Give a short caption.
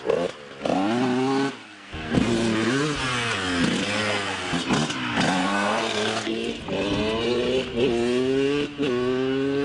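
Two-stroke Honda CR dirt bike engine, freshly kickstarted for its first start of the year, revved in quick repeated blips.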